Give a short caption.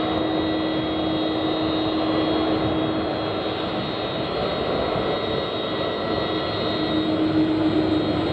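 Royal Australian Air Force Airbus A330 MRTT's jet engines running as the tanker rolls along the runway and taxis.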